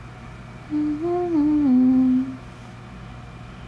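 A young woman humming a short phrase of a few notes that step up and then down in pitch, lasting about a second and a half from about a second in.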